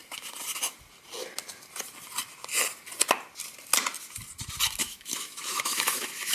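Small cardboard blind box handled and torn open by hand: a run of clicks, scrapes and rustles as the card flaps are pried apart, with a few dull knocks about halfway through.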